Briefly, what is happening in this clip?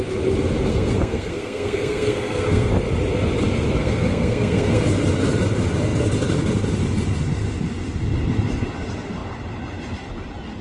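JR 205 series electric commuter train pulling out and accelerating past, its traction motor whine rising steadily in pitch over wheel and rail rumble. The sound grows loud.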